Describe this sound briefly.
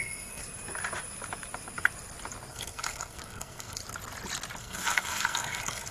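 Water poured from a plastic bucket into a shallow plastic tub, faint, with a few light knocks of plastic.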